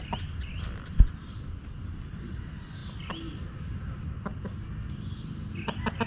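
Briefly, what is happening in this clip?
Chickens clucking in short bursts, with a steady high drone of insects behind and a few dull thumps.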